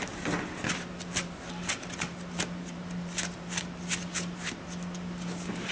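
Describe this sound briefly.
Pages of a paper sticker book being handled and flipped through: a run of light paper rustles and flicks, over a faint steady hum.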